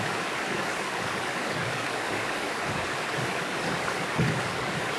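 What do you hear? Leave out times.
Steady rush of a flowing stream.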